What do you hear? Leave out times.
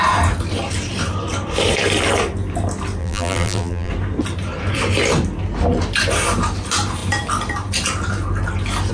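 Close-up eating sounds: wet chewing, lip smacks and slurping of miswa noodle soup from a spoon, with many short clicks throughout.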